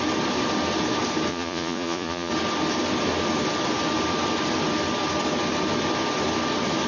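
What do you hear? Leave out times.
Cremains processor running steadily, its motor grinding brittle cremated bone fragments down to ash.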